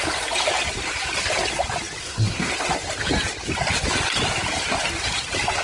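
Sea water lapping with wind on the microphone, and one short low thump about two and a half seconds in.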